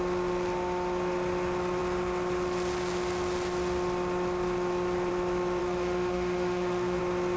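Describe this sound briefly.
Wind rushing past the onboard camera of a Multiplex EasyStar II electric RC glider.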